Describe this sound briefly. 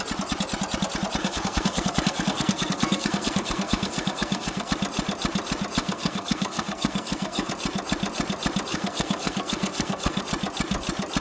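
12 hp Briggs and Stratton engine converted to run on steam, running steadily with a fast, even beat of exhaust chuffs.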